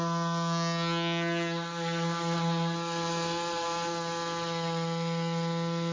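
Small pneumatic air saw running steadily at full speed, a loud, even buzz, as it cuts through the truck's front bumper valance. The pitch dips briefly about one and a half seconds in.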